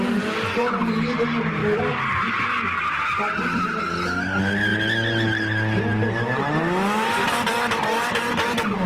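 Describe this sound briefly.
Ford Sierra drifting in tight circles, its engine revving hard and bouncing against high revs while the rear tyres squeal.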